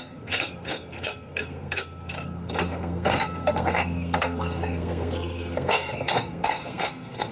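Steel mounting hardware for a spare tire carrier (U-bolts, bolts and plates) clinking and knocking against a square steel bumper as it is fitted by hand: a run of sharp metallic clinks, two or three a second.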